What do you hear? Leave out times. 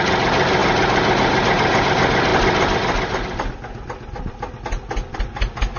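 Tractor engine running loudly and steadily.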